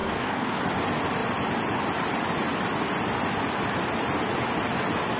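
Steady rush of flowing mountain water.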